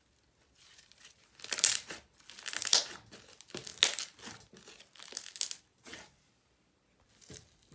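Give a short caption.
Slime being squeezed, pressed and poked by hand, including a semi-floam snow fizz slime packed with foam beads, giving off crackly, crinkling pops in irregular bursts with quieter stretches between.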